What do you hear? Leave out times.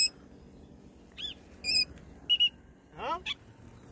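Shrill parrot calls during free flight: a handful of short squawks and whistles.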